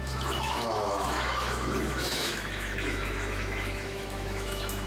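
Water poured from a stainless steel saucepan into a ceramic mug, a steady pouring stream.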